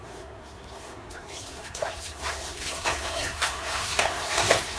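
Water splashing in a shallow bathtub with a Shiba Inu standing in it. It is faint at first, then from about one and a half seconds in comes a quick, irregular run of splashes that grows louder.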